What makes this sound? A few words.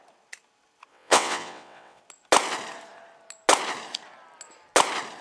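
gunshot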